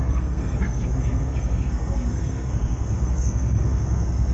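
Steady outdoor insect drone, high and even, with a few faint bird chirps.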